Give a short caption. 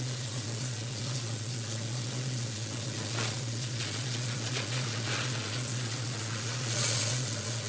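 Kitchen tap running into the sink, a steady rush of water while rice is rinsed.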